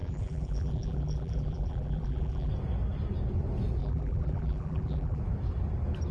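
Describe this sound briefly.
Outdoor ambience: a steady low rumble with faint, scattered bird chirps.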